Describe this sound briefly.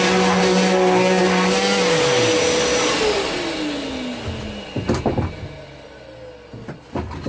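Parkside detail sander sanding a wooden beam, with a vacuum attached to its dust port.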